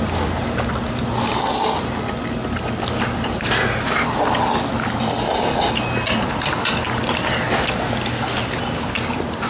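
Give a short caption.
Spicy noodles being slurped and eaten close to the microphone.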